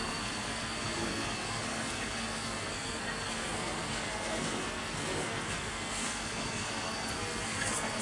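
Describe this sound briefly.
Freight train of covered steel-coil wagons rolling past: a steady rumble and clatter of wheels on rail.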